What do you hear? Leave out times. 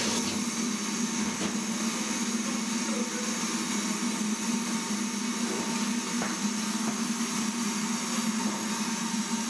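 BR Standard Class 4 4-6-0 steam locomotive standing with steam hissing from it: a steady hiss over a low, even hum.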